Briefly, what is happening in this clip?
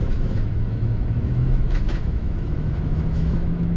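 Double-decker bus running, heard from inside the cabin: a steady low rumble with a few knocks and rattles.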